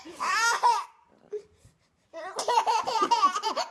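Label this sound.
baby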